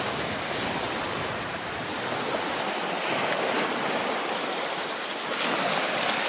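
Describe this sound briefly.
Wind and lake water lapping, a steady rush, with a few brief knocks or splashes now and then.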